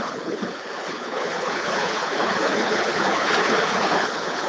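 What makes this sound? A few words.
waves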